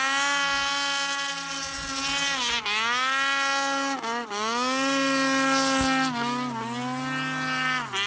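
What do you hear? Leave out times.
Ski-Doo XM snowmobile's two-stroke engine under hard throttle climbing a steep snow chute.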